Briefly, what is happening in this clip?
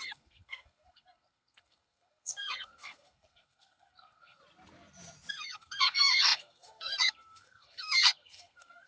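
Jungle babblers calling at the nest.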